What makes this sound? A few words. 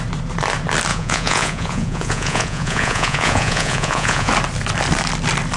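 plastic bag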